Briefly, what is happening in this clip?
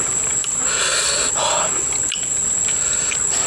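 Clicks and crackles of a cooked river prawn's shell being pulled apart by hand.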